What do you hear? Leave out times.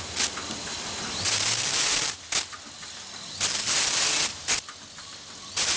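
Automatic vertical packaging machine running through its cycle.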